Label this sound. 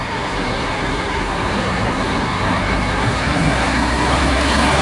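siren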